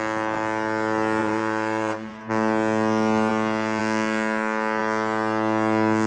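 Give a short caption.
The cruise ship Westerdam's horn sounding a long, deep blast.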